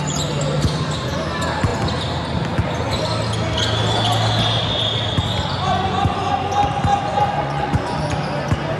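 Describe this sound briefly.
Indoor basketball game: a ball bouncing on a hard court in irregular knocks, with indistinct voices of players and spectators, a few brief high squeals, and a steady low hum.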